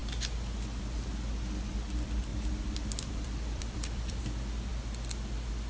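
Scattered light clicks and taps of a small hand tool and plastic parts as an opened laptop's ribbon cable and components are fitted back in, a few clicks coming in quick pairs, over a low steady hum.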